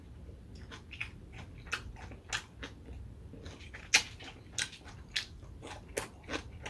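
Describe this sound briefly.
Close-miked eating: chewing, with metal chopsticks clicking against ceramic bowls in many sharp, scattered clicks.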